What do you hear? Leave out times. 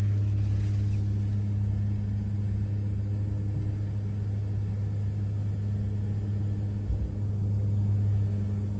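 Dash 8 Q400's Pratt & Whitney PW150A turboprops and six-bladed propellers coming up to high power, heard inside the cabin.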